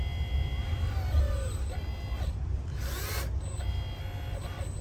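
Hydraulic pump and actuators of a 1/16-scale Double E Volvo 160E RC excavator converted to hydraulics, whining in pitches that rise, fall and cut in and out as the arm and slew move, over a steady low hum. A short hiss comes about three seconds in.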